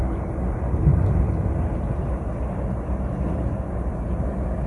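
Steady low rumble of a watercraft engine running.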